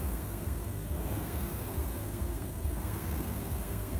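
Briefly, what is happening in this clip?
Concept2 rowing machine's air-resistance flywheel whooshing under hard rowing, a steady rushing noise that swells and eases with each stroke.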